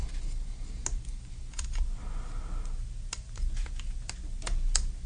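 Hard plastic parts of a DX9 Capone Transformers figure clicking and tapping as they are handled and fitted together: about ten sharp, irregular clicks spread over a few seconds.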